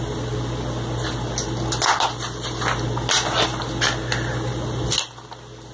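Paperback coloring books and loose coloring pages handled and set down on a tabletop: a few sharp taps and knocks scattered through, with light paper rustling.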